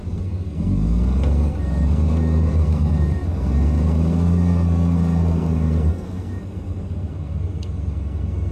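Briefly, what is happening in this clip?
Heavy diesel engines of a hydraulic excavator and a crawler bulldozer working under load.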